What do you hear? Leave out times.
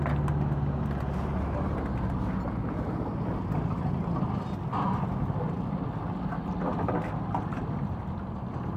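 A small fishing boat's engine running steadily, with a few short knocks and clatters over it.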